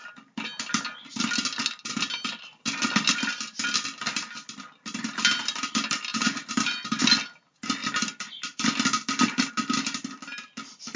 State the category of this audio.
Soundscapes > Other